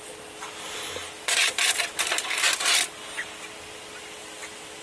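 Plastic serving spoon scooping broccoli and knocking and scraping against cookware. It makes a quick run of clicks and scrapes lasting about a second and a half, starting about one and a half seconds in, over a faint steady hum.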